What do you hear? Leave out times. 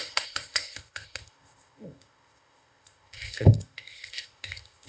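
Bar soap being grated on a small metal box grater.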